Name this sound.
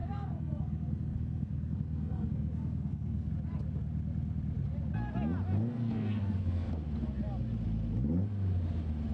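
car engine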